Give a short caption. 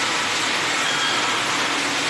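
Steady, loud din of pig slaughter-line machinery, with a few short high squeaks.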